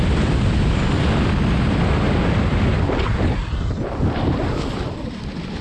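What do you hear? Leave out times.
Wind rushing over the camera microphone during a fast speedriding descent, loud and steady.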